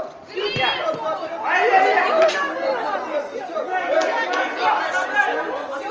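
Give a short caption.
Many overlapping voices of football players and spectators shouting and chattering.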